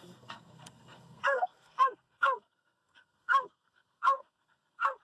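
Hunting dog barking at an armadillo holed up in its burrow: six short barks, each dropping in pitch, spaced irregularly. A scuffling, scraping noise comes before the first bark.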